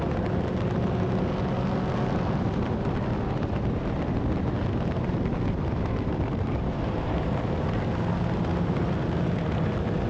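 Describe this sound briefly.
Four-cylinder stock car engine running hard at racing speed, heard from inside the car: a loud, steady drone whose pitch rises and falls a little, over heavy low rumble and wind noise.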